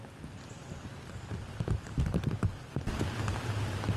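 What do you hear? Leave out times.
Steady rain falling on leaves and grass, with individual drops tapping close by as sharp single taps. The level jumps up and down abruptly a few times.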